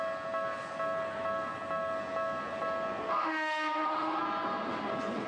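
Railway level-crossing warning bell ringing in a steady repeating rhythm. About three seconds in, a train's horn sounds once for about a second, dipping slightly in pitch. Near the end, an approaching electric train starts to rumble and clatter on the rails.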